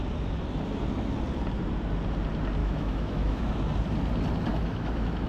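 Steady city street noise with a low rumble of passing traffic. In the last couple of seconds, a faint rapid ticking is heard.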